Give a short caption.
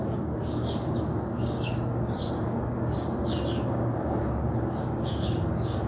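Small birds chirping.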